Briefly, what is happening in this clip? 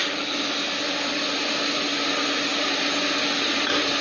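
AC TIG welding arc on a 16-gauge aluminum tube.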